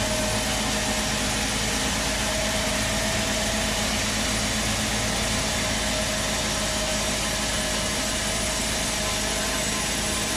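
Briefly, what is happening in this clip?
Large vertical band sawmill running steadily as its blade rips through a long teak log, cutting off a slab: a continuous machine noise with a few held tones.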